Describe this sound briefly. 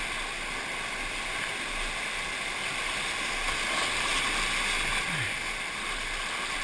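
Whitewater rushing steadily through a shallow, rocky rapid, heard from the kayak.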